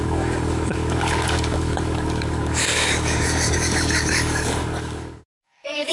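Snowmobile engine idling steadily, with two sharp clicks about a half and one and a half seconds in and a brief rush of noise about two and a half seconds in. It cuts off suddenly near the end.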